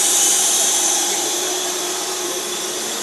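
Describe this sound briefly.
Paul O. Abbe ribbon blender's electric motor and gear reducer running: a steady hum under a loud hiss.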